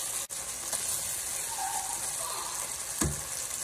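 Broad bean and potato curry simmering in a pot, a steady low sizzle, with one dull thump a little after three seconds in.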